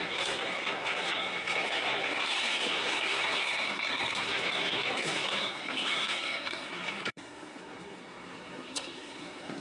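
Clattering mechanical noise with many clicks and repeated short, high squeaks. About seven seconds in it cuts off abruptly to a quieter, steady background.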